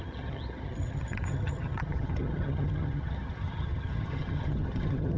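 Wind buffeting the helmet-camera microphone of a moving recumbent bicycle, a low rumble mixed with tyre noise on the road, growing louder about a second in. Two brief sharp clicks sound around a second and a half and two seconds in.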